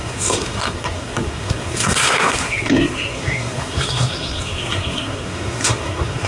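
Scattered clicks and knocks of a plastic trim tool prying at the retaining clips of a Toyota Highlander's rear door trim panel, with a louder scrape and rustle of the panel about two seconds in and another knock just after.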